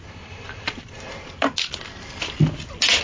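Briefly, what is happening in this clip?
Sharp clicks and knocks from handling a tape measure and metal hardware against the dog house panels.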